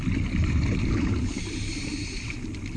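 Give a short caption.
Scuba diver breathing through a regulator underwater.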